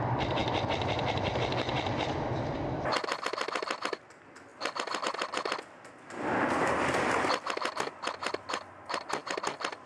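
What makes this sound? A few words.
airsoft rifle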